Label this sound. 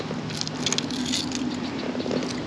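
fish handling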